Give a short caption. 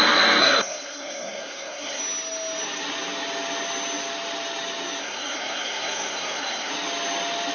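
Vacuum cleaners running. The first is a loud, steady whine with a high tone.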